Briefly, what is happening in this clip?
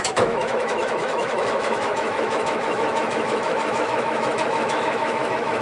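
John Deere tractor's diesel engine running, heard from inside the cab while the tractor is driven.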